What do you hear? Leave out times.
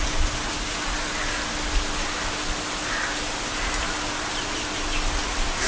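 Steady monsoon rain falling on forest foliage, an even hiss.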